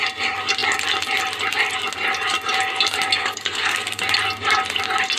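Cooking oil heating in an aluminium pot, with a steady hiss and light crackling that starts about a third of half a second in.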